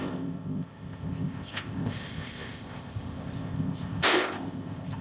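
Big bore air rifle shots: one sharp crack with a short fading tail right at the start and another about four seconds in. Between them a brief hiss of air, over a steady low hum.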